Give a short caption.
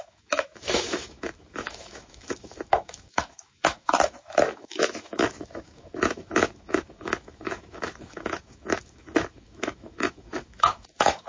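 Biting and chewing chalk: a steady run of crisp crunches.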